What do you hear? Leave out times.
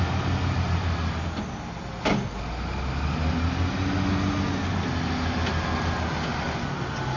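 Caterpillar 966F wheel loader's diesel engine running as the machine works and drives over soft ground, its pitch rising and falling with the throttle.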